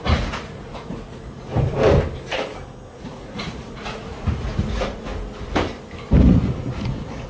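Scattered knocks and thumps of someone moving about and handling things in a room, with a louder run of knocks near the end.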